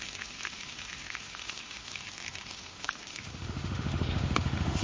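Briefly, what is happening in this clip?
Whole field rats frying in hot oil in a skillet, a steady sizzle with many small crackles.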